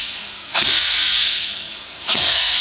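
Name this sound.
hand slap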